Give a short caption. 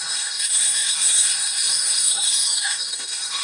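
Gouge cutting a spinning blank of silver maple burl and cast epoxy resin on a wood lathe, with the tool on the blank giving off a steady high ringing whine made of several tones.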